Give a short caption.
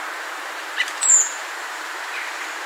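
Redwing flight calls.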